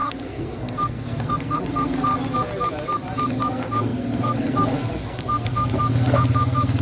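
Nokia 210 keypad beeping with each key press as digits are entered, short beeps of one pitch at about three a second with a brief pause midway, over a low background hum.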